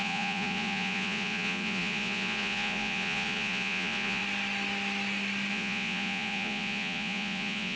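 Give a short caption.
MFZ506 six-function automatic edge banding machine running: a steady electric motor hum with an even hiss above it.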